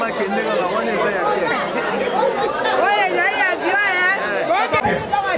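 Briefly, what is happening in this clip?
Many people talking at once: a crowd's overlapping chatter, with no single voice standing out.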